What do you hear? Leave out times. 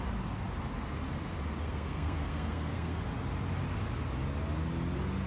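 Busy street traffic: a steady, loud din of car and vehicle engines running and passing by.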